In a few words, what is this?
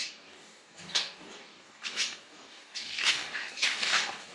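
footsteps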